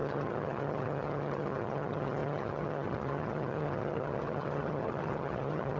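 Steady rain falling on a window, an even, dull rushing without separate drop ticks.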